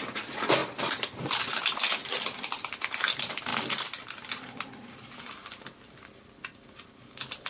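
Clear plastic film wrapped around a pair of night vision goggles crinkling as the goggles are handled and turned over, with the paper instruction sheet rustling at the start. The crinkles are thick at first, then thin out and grow fainter about halfway through.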